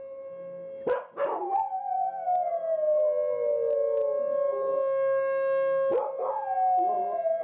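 Dog howling: two long howls, each starting high and sliding down in pitch, the first about half a second in and the second past halfway. A steady high tone sounds underneath throughout.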